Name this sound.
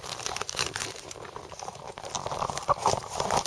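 footsteps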